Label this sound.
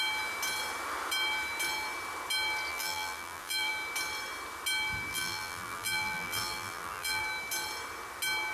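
crossing bell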